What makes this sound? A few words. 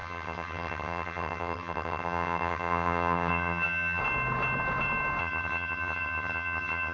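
crossing bell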